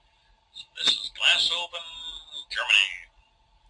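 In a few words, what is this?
speech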